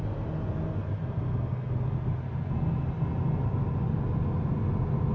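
Inside the cabin of a 2011 Toyota Sienna AWD on the move: steady low drivetrain and road rumble with a faint steady whine over it. The whine comes from the rear differential's viscous coupler, which a mechanic traced with a stethoscope and the owner takes for a defective part.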